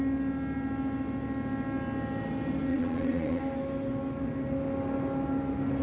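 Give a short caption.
Ship's deck crane machinery running with a steady, strong hum while hoisting a loaded grab bucket of wheat out of the cargo hold.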